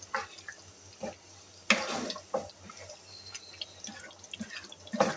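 A spatula stirring thick masala gravy with pieces of goat liver in a frying pan: quiet, scattered wet sounds, a few short ones about a second apart and a slightly longer one about one and a half seconds in.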